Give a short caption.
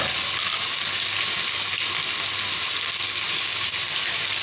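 Chopped onions, garlic and curry leaves sizzling in hot oil in a metal kadai, a steady hiss with a few sharp pops.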